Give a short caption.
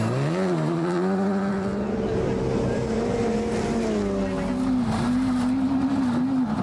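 Rally car's turbocharged four-cylinder engine driven hard on a gravel stage, its revs climbing and dropping again and again through the gear changes.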